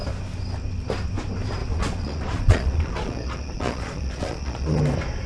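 Crickets chirping in a steady pulsing trill, about two pulses a second, with scattered footsteps. The loudest is a sharp thud about two and a half seconds in.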